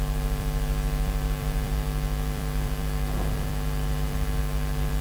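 Steady electrical mains hum with a stack of buzzing overtones, picked up in the recording chain of a desktop screen recording.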